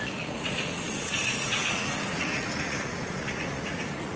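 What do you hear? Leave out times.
Steady outdoor background noise.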